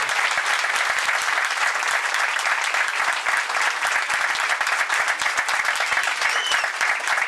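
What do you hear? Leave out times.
Audience applauding: many people clapping at once in a dense, steady mass, louder than the speech around it.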